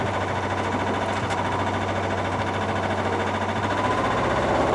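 Sailboat's engine running steadily in reverse to pull hard against a freshly set anchor, the revs rising about four seconds in; the test shows whether the anchor has dug in or is dragging.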